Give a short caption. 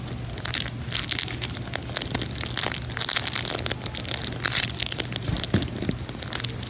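Close rustling with irregular clicks and crinkles as someone rummages about right by the phone's microphone, handling things.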